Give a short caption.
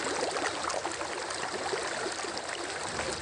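Fast-flowing river water rushing and churning past bamboo posts, a steady even rush.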